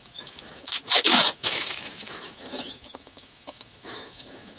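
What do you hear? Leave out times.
Something being peeled or torn off the milling machine's head by hand.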